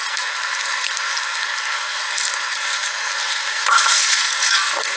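Hand digging in cold soil: a few small scrapes and clicks from gloved hands in earth and dry stalks. Then, about four seconds in, a sharp clink with a brief ring as Jerusalem artichoke tubers are dropped into a stainless-steel bowl, followed by a short clatter.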